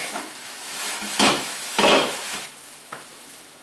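A thin plastic sheet crinkling as it is picked up and shaken out, with two sharp crackles about a second and a half and two seconds in.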